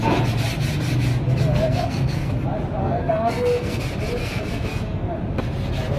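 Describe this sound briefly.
Hands rubbing and scraping over the surface of an unfired clay squat-toilet casting, smoothing it: a continuous scratchy rubbing made of many quick strokes.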